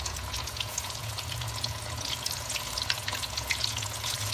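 Flour-coated chicken wings deep-frying in hot oil: a steady sizzle thick with crackling pops.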